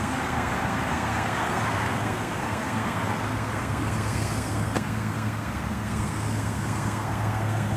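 Steady outdoor background noise: a constant low hum under an even hiss, with no distinct events.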